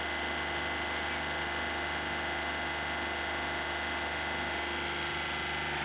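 Yanmar 393T tractor's 39-horsepower diesel engine running steadily, an even mechanical hum with no change in speed.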